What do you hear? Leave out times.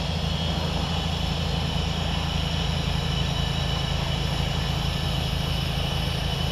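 Pressure washer engine running steadily under load while the rinse water jets from the spray wand, with a constant hiss of spray over the engine's low pulsing.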